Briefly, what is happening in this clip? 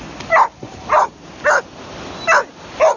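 Yellow Labrador retriever puppy barking in short, sharp barks, about nine in bunches of two or three, over the steady rush of surf.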